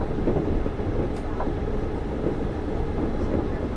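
Automated rubber-tyred metro train running, heard from on board: a steady rumble of running gear and tyre noise, with a few faint clicks, the clearest just after the start and about one and a half seconds in.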